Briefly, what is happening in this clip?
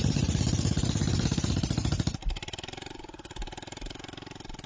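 Small custom chopper motorcycle engine running.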